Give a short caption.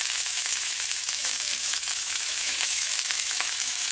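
Julienned ginger sizzling in hot oil in a stainless steel pan, stirred with wooden chopsticks.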